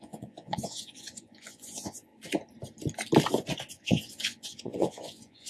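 Hands picking up and stacking glossy photocards and paper message cards: a run of small rustles, slides and taps of card on card and on the table, busiest about three seconds in.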